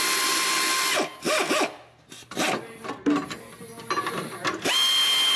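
Pneumatic air ratchet running down running-board bracket bolts. A steady hissing whine lasts about a second and a half, a few short blips follow, and a second steady run with a higher whine starts near the end.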